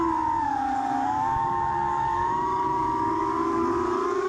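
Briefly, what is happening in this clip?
Emax 1606 3300kv brushless motors on a small FPV quadcopter whining in flight, the pitch rising and falling with the throttle.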